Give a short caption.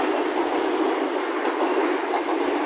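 Enclosed car-carrier freight wagons rolling past, their wheels clattering and clicking over the rail joints over a steady rushing noise.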